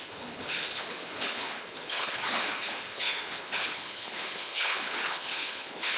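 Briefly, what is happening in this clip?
Metal clanking and rattling in a cow barn as a feed cart is pushed along the feed alley past cows at steel feed barriers.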